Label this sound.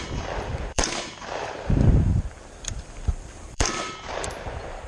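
rifle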